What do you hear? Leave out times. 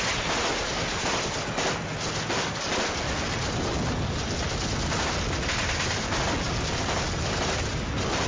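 Dense, sustained automatic gunfire, many bursts overlapping.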